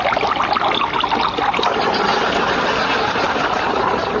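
Water trickling and splashing steadily.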